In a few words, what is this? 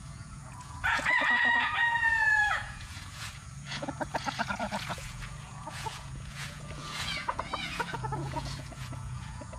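rooster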